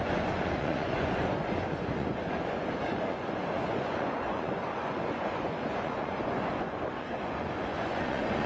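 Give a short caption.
Freight train of gondola wagons and tank cars rolling across a steel truss railway bridge: a steady noise of wheels on rail.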